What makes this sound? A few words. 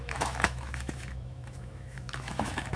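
binder pages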